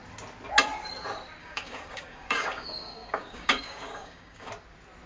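A spatula stirring chunks of potato, pumpkin and prawns in thick masala in a nonstick kadai, scraping the pan with a few sharp knocks against it.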